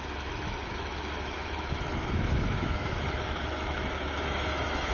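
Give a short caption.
Deutz-Fahr Agrotron tractor engine working hard, hauling a heavily loaded forage wagon up a silage clamp.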